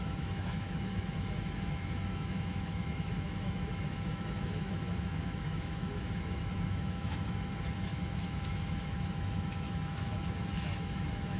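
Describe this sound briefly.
Inside the cabin of a Boeing 737-400 taxiing: a steady low rumble from its CFM56 turbofan engines and airflow, with a few steady whining tones on top.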